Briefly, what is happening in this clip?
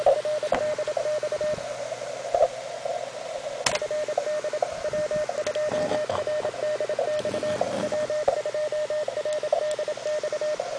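Morse code (CW) signals from an Elecraft K2 transceiver on the 20-metre band: a single-pitched tone keyed rapidly on and off over steady band hiss.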